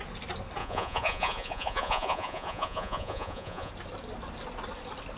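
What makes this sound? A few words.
chicken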